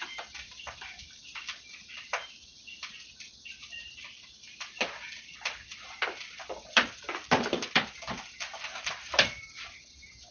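Burritos frying in butter in a skillet: a steady sizzle with many crackles and pops, the loudest pops about seven to nine seconds in.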